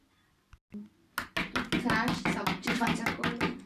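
Quick, evenly spaced taps of a small plastic Littlest Pet Shop figurine hopped along a table, about six a second, starting a little over a second in, with a voice over them.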